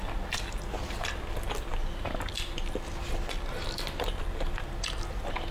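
Close-miked eating of sauced meatballs: biting and chewing, with sharp wet clicks about once a second.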